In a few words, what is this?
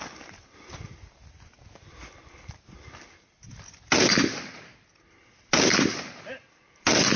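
gunshot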